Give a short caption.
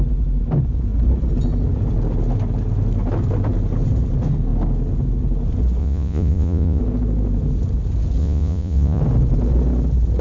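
Loud rumble from a camera mounted on the body of a 2019 Suzuki Jimny 1.5 as it drives off-road: its engine, wind and vibration on the microphone, with scattered knocks from the rough ground.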